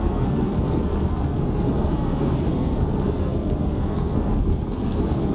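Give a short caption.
Steady low rumble of tyre and road noise heard inside a car cabin at expressway speed.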